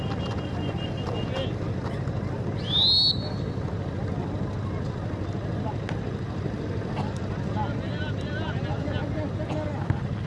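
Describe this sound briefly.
A large outdoor football crowd murmuring steadily while a penalty kick is awaited.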